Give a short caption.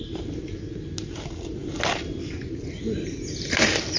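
A few sharp knocks of a knife cutting carrot ends on a makeshift chopping block.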